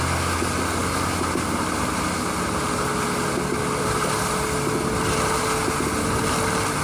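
Motorboat running at speed: the bow wave and spray hissing along the hull, wind on the microphone, and the engine's low steady drone underneath, with a few light knocks.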